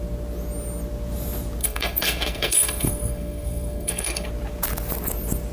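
A metal pendant necklace and its chain jingling and clinking while being handled and put on, in a burst about two seconds in, loudest near the three-second mark, and a few lighter clinks from about four seconds on.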